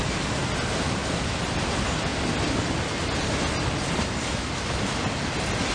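Freight train's autorack cars rolling past, a steady rumble of steel wheels on rail with a few faint clicks. The sound cuts off suddenly near the end.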